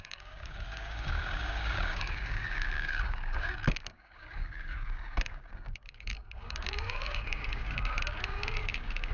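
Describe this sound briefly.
Radio-controlled car's motor whining as the car speeds up again and again in rising glides, with tyre and chassis rattle on asphalt, heard from a camera mounted on the car.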